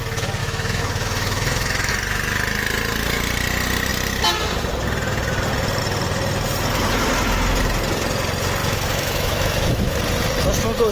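Engine of a road vehicle running with a steady low rumble and road noise while riding through night traffic, with vehicle horns sounding now and then.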